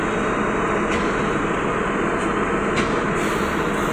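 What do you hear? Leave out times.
Cabin noise inside a Trolza-5275.05 Optima trolleybus.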